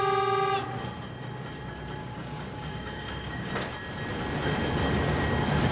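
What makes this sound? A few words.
electric locomotive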